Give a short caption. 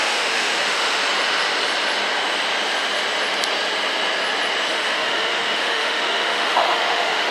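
E7 series Shinkansen pulling into a station platform and slowing, with a steady rushing noise from the passing cars.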